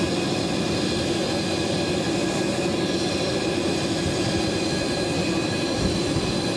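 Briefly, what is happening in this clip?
Twin Honeywell TFE731 turbofans of an IAI Astra SPX business jet running at taxi power: a steady, high whine over a low rumble.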